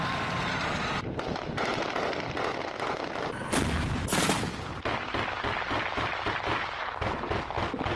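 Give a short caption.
Gunfire from a heavy automatic gun mounted on a truck bed.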